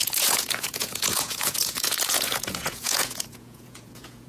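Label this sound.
card pack wrapper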